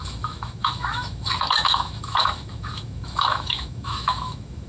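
Irregular short scraping and knocking sounds, about six in all, from a spoon and ingredients being handled in a cooking pot.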